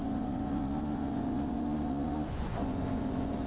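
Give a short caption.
CFMOTO 700 CL-X's parallel-twin engine accelerating through the gears.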